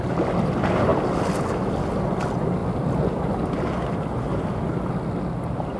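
Steady wind rumbling on the microphone over the wash of choppy sea water, with a faint low hum underneath.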